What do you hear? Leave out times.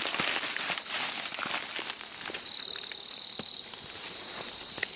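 Night insect chorus, crickets trilling steadily in one high-pitched band, with scattered rustles and crackles of dry leaves and undergrowth.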